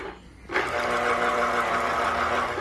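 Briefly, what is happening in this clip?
Electric citrus juicer's motor spinning its reamer cone against an orange half: a steady whirring hum.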